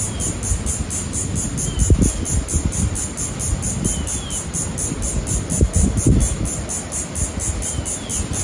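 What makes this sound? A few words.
insect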